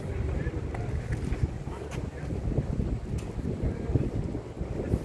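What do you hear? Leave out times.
Wind buffeting the phone's microphone: a steady, uneven low rumble, with faint voices of people nearby.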